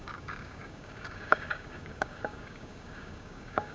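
Light rustling and several sharp, irregularly spaced clicks and taps of hard plastic as gloved hands handle fishing tackle: a plastic bait bag and a float.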